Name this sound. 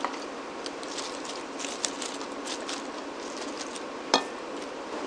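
salad leaves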